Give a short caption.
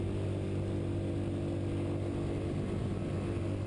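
Motorcycle engine running steadily at highway cruising speed, heard from on the bike.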